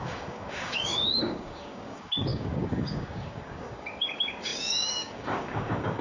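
Caged European goldfinch singing scattered short, bright, gliding notes, with a quick run of several notes about four to five seconds in, over low background noise.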